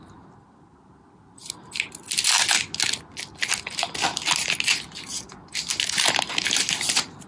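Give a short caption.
Foil wrapper of a Pokémon booster pack being torn open and crinkled by hand.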